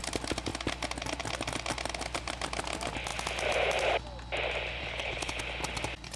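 Paintball markers firing in rapid volleys, many shots a second, with the pops from several guns overlapping. About two and a half seconds in, a loud hiss starts, breaks off briefly and runs for about three seconds over the shots.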